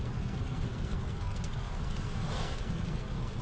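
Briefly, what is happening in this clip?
Steady road noise inside a moving car's cabin on a rain-soaked highway: tyres hissing on the wet pavement over a low drone from the engine and road.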